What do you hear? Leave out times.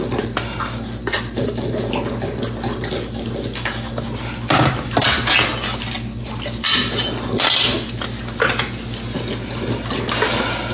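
A spatula scraping wet puppy food out of small metal cans into a plastic bowl, with scattered clinks and taps.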